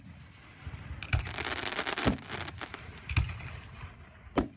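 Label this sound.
fireworks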